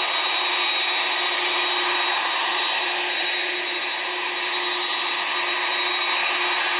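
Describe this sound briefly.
Boeing 747-400F freighter's four jet engines running at taxi power: a steady jet whine with a high, constant fan tone over it.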